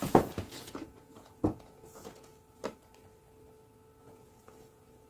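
A few soft taps and rustles from a cardboard phone box being handled, over a faint steady electrical hum.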